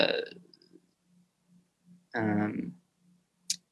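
Conversational speech over a video call: a phrase trailing off at the start, a short voiced hesitation sound about two and a half seconds in, and a single brief click near the end.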